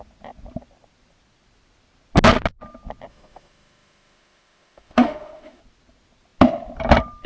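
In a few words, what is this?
shotgun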